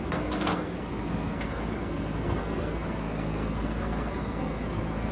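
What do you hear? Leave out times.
JCB backhoe loader's diesel engine running steadily while the backhoe digs in a rocky stream bed, with a few sharp knocks of the bucket against stone.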